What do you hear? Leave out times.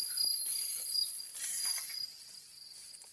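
Steady high-pitched insect chorus.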